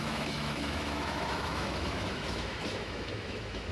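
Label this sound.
train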